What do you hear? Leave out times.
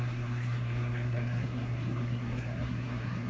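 Reef aquarium running: a steady low hum from its pumps with water flowing and trickling.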